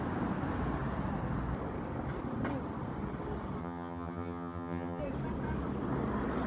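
Steady city traffic noise, the rumble of cars passing on the street, with faint, indistinct voices of passersby mixed in.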